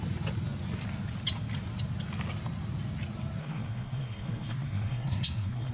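Outdoor forest ambience: a steady, thin, high-pitched insect whine over a low rumble. Short, sharp high squeaks break in briefly about a second in and again, louder, near the end.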